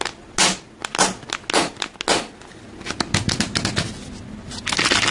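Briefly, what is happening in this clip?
Kinder Joy plastic egg being opened by hand: bursts of crinkling and tearing as the foil seal and plastic wrapping are pulled away, with several sharp plastic clicks and snaps as the shell halves and toy capsule are pried apart.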